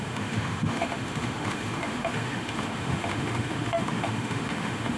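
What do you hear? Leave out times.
Light rain falling as a steady hiss, with scattered drips ticking irregularly.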